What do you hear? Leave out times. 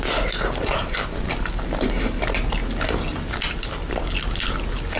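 Close-miked chewing and biting of food, with many wet clicks and crunches from the mouth, picked up on a lapel microphone.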